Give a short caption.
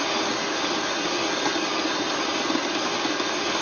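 Electric hand mixer running steadily at one constant pitch, its wire beaters whipping instant coffee, sugar and water in a glass bowl into a thick foam.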